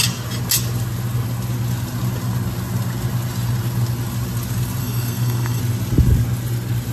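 Stovetop pot of pasta boiling, heard as a steady low hum, with two sharp clicks of a utensil on the pot near the start and a low thump about six seconds in.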